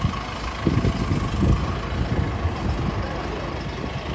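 Diesel farm engine idling with a steady low rumble, swelling a little louder about a second in.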